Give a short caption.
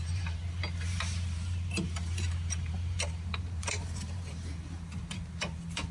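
Irregular light clicks and taps of rear drum brake hardware and the parking brake cable being handled at the backing plate.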